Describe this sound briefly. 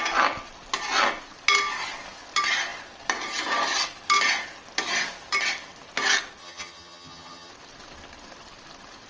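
A metal ladle stirring and scraping through thick rice payasam in jaggery syrup in a metal pot.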